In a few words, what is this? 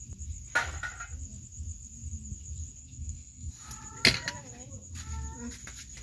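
animal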